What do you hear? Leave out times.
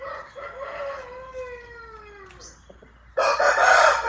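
Aseel roosters crowing: five crows in turn, three loud and close and two fainter, each call falling in pitch as it trails off.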